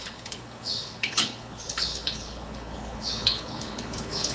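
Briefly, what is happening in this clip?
Hot cooking oil crackling and popping in a stainless steel wok.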